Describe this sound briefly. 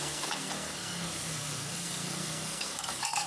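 Pad thai noodles sizzling as they fry in a hot pan, a steady hiss.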